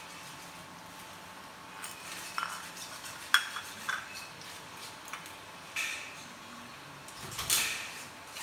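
Metal kitchen utensils clinking and scraping against a strainer and cooking pot: a few sharp clinks in the middle, then a longer rattle near the end, over a steady low hum.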